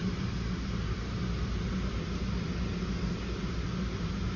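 Steady low drone of aircraft cabin noise inside a Boeing 737-700, unchanging throughout.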